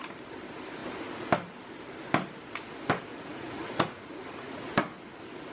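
A blade chopping at a green bamboo pole: about seven sharp, separate strikes at roughly one a second. A steady stream rushes underneath.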